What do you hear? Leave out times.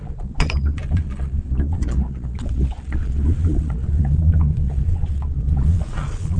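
Wind buffeting the microphone in gusts, over water lapping against a boat's hull, with occasional short knocks and clicks.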